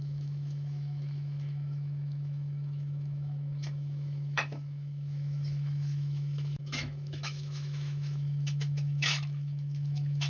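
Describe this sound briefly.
A steady low hum throughout, with a scattered series of sharp taps and clicks: eggs being cracked against the rim of a steel bowl.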